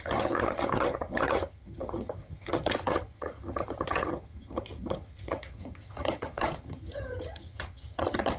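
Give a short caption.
Kittens batting a plastic ball around a circular plastic track toy: the ball rolls and rattles in the track, with irregular clicks and knocks of paws against the plastic.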